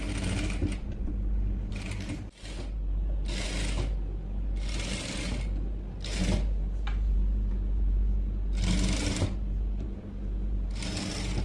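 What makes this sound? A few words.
sewing machine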